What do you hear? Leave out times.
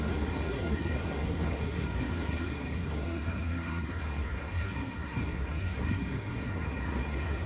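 Union Pacific mixed freight train's cars rolling past a grade crossing, wheels rumbling and clattering steadily on the rails.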